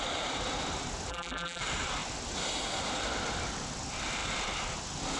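A person breathing close to the microphone, in noisy swells that come and go about every second and a half.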